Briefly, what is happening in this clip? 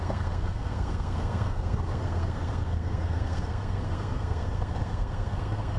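Single-cylinder dual-sport motorcycle engine running steadily at a constant low speed, heard from on board the bike, with an even rush of wind and road noise over it.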